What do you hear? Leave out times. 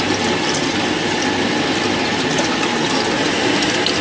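Stainless-steel cups clinking against each other and the metal steamer tray as they are set down one after another, in sharp metallic clinks, some ringing briefly.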